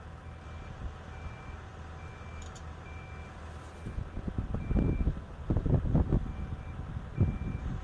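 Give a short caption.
Diesel engine of a crawler-mounted soil-nail drilling rig running steadily.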